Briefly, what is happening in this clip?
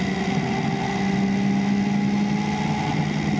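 Motorcycle engine running at road speed, with wind rushing over the microphone.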